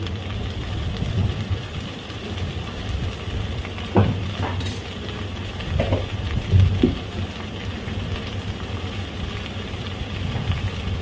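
Okra and sliced onions frying in oil in an aluminium kadhai: a steady sizzle, with a few short knocks between about three and a half and six and a half seconds in.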